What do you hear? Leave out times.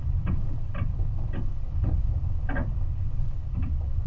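An off-road vehicle driving slowly over a rough, rocky dirt track, heard from a hood-mounted camera: a heavy low rumble.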